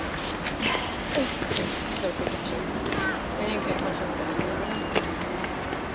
Hase, Kamakura-shi, Kanagawa-ken, Japonia - Kamakura view
Recorded at a viewing spot at Hasedera. You can hear tourists, nearby sea, ad a local train, running below. Recorded with Zoom H2n.
Kanagawa-ken, Japan